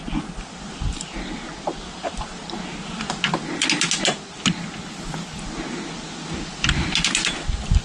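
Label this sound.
torque wrench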